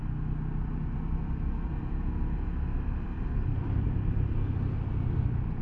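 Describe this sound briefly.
Motorcycle engine and wind rush while riding in traffic, heard through a microphone inside a closed full-face helmet.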